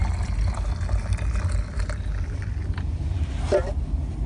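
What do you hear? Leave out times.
Water being poured into a teapot to make tea.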